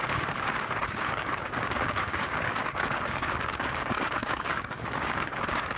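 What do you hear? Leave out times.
Steady rushing wind noise on the microphone of a scooter riding at road speed. There is no distinct engine note and no separate event.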